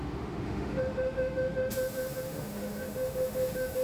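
MTR M-Train door-closing warning: a rapid, steady beeping tone starts about a second in and keeps going as the doors close. A high hiss joins it about two seconds in and cuts off with a knock near the end as the doors shut. Under it all is the stopped train's steady low hum.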